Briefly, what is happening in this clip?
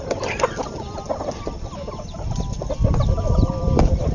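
Kampung chickens clucking, several hens and roosters calling at once.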